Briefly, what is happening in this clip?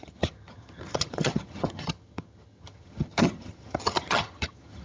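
A knife stabbing and sawing through a cardboard cereal box: many irregular sharp stabs with scraping and tearing of the cardboard between them.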